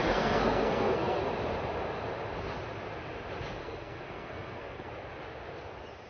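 Freight train of container wagons rolling past and away. The wheel-on-rail noise, with a sharp wheel clack or two at the start as the last wagon goes by, fades steadily as the train runs off into the distance.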